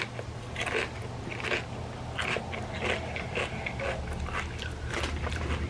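Close-up chewing of a chip loaded with creamy dip: irregular, crackly crunches every half second to a second as the chip is chewed with the mouth closed.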